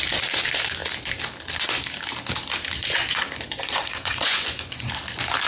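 Foil Pokémon booster pack and its plastic-and-cardboard packaging crinkling and crackling as they are handled and unwrapped, with many quick small crackles.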